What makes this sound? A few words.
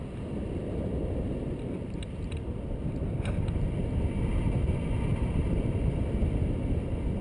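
wind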